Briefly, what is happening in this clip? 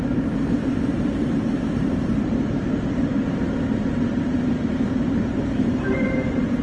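Steady low hum and rumble inside an Em-series (81-501) metro car standing at a station.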